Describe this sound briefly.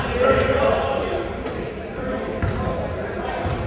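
Basketball gym sound: voices talking in a large echoing hall, a basketball bouncing on the court floor a few times, and short high squeaks of sneakers on the hardwood.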